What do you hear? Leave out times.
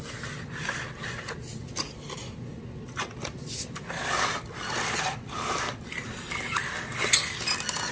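Scattered light clicks and scrapes of hands handling a paper 3D-puzzle train model.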